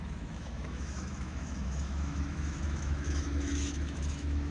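Wind buffeting a phone's microphone outdoors, a steady low rumble, with a faint steady hum joining about one and a half seconds in.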